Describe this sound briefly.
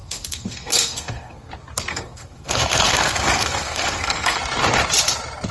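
Plastic bag crinkling and rustling as French toast sticks are taken out of it, with small irregular clicks.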